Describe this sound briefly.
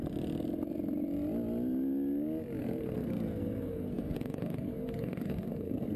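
Mini bike engine running hard under racing load. The revs drop and climb again several times as the throttle is eased and reopened.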